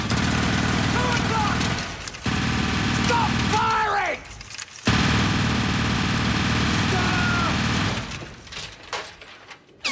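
Machine gun firing in long rapid bursts, three of them, the last stopping about a second and a half before the end, with men shouting over the fire.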